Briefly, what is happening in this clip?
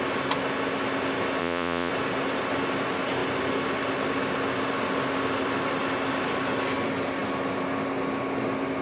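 Metal lathe running with a steady hum and hiss.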